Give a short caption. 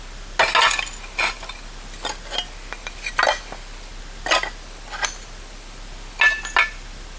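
Old red clay roof tiles clinking and knocking against one another as they are picked up and stacked by hand: a string of sharp, irregularly spaced clinks, some with a short ring.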